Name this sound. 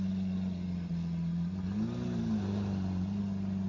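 car engine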